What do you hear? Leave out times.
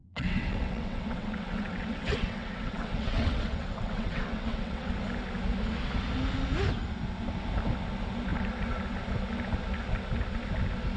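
Five-inch FPV quadcopter's brushless motors (2702, 1950Kv) and propellers buzzing in flight, mixed with wind rush.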